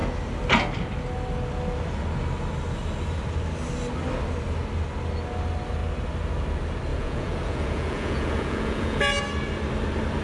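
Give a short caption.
Volvo EC210B LC excavator's diesel engine running steadily under load while the bucket digs rocky soil and the boom lifts, with several sharp knocks from the bucket on rock and rubble.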